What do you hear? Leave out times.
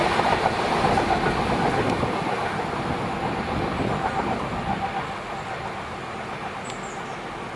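Class 66 diesel locomotive hauling a freight train past at close range: the EMD two-stroke engine running, and the wagon wheels clattering over the rail joints. The sound is steady and loud.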